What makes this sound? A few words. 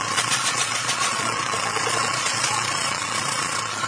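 engine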